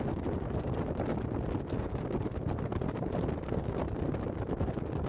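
Wind buffeting the microphone of a moving vehicle: a steady rushing noise with a constant rapid flutter, mixed with the vehicle's running noise.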